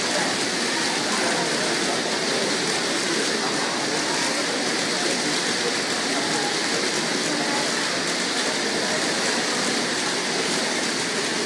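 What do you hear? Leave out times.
Metropolis II kinetic sculpture running: hundreds of small custom toy cars roll along its curving multi-lane tracks, making a steady, dense rushing hiss like heavy rain.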